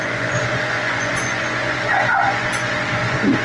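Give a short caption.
Dog whining briefly a few times.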